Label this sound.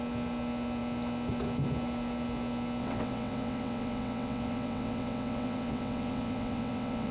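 mains hum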